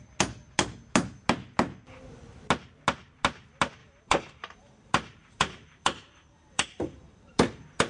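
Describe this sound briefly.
Hammer striking wooden deck planks.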